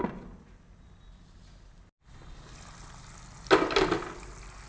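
A glass pan lid clinks down onto a pan about a quarter second in. Later comes a louder, ringing clatter of cookware over the faint sizzle of creamy gravy simmering.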